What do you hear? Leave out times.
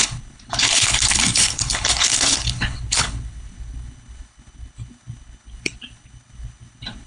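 Trading card pack wrapper being torn open and crinkled: a series of noisy rips and crackles.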